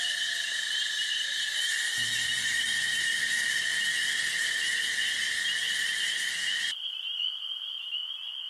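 A steady, high-pitched chorus of night insects trilling over a hiss, with a low hum underneath from about one and a half seconds in. About six and a half seconds in, part of the chorus, the hiss and the hum cut off suddenly, leaving a single thinner trill that fades.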